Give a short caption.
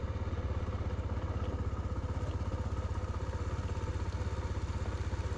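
An engine running steadily at an unchanging speed, a constant low rumble with a steady hum above it.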